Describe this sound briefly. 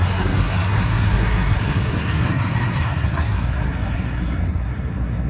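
MAN TGA 390's 10.5-litre straight-six diesel heard from inside the cab, running in neutral at raised revs.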